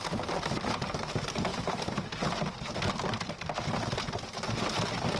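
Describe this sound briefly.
Woven plastic sack rustling and crinkling as it is shaken empty into a plastic tub, with young sailfin dragons' claws scrabbling on the plastic. Together they make a dense, continuous crackle.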